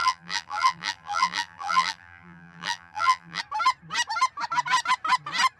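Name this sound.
goose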